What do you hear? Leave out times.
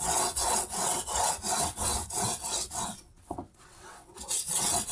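Diamond sharpening stone on a Hapstone T1 guided sharpener rasping in quick, even back-and-forth strokes along the steel edge of a clamped chef's knife. A couple of sharp knocks come early, before the strokes start.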